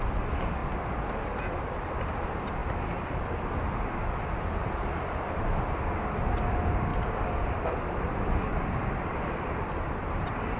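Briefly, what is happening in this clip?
Strong wind buffeting the microphone, a constant low rumble.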